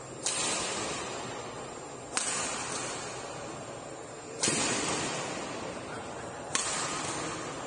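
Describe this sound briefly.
Badminton racket strings striking a shuttlecock in a rally.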